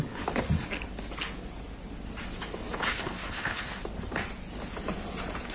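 Irregular soft taps and paper rustles: book pages being flipped while a Persian kitten swats and bites at them, its paws pattering on a wooden floor.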